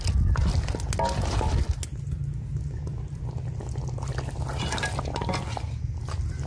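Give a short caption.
A spoon stirring simmering beef karahi in a large metal pot, clinking and scraping against the pot's side.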